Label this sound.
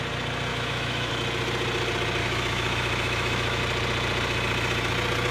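backhoe engine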